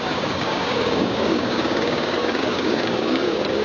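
Dirt bike engine revving in repeated bursts, its pitch rising and falling, as an enduro rider works the motorcycle up a wet rock slab, over a steady rush of water from a waterfall.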